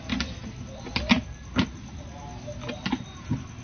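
Irregular sharp metal clinks, about six of them, from an L-shaped socket wrench being fitted onto and turned on a gold bolt in a scooter's plastic body panel.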